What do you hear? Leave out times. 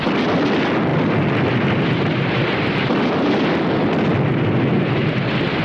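Steady rushing rumble of an underwater explosion, its column of water rising and falling back into the sea.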